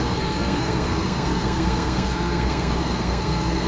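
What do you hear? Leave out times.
Steady mechanical hum and hiss with a thin, high, unchanging whine.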